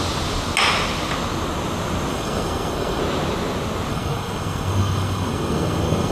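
Steady room hum with one sharp clink of dishware about half a second in, a small ceramic bowl knocking against a plate, ringing briefly.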